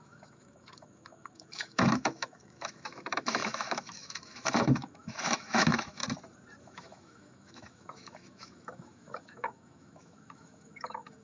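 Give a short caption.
A gill net being hauled in over the side of a boat and fish worked out of the mesh: soft rustles and small knocks.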